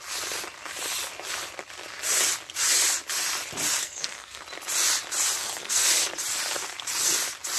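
Backpack pressure sprayer's wand spraying liquid foliar fertilizer in a run of short hissing squirts, about one or two a second.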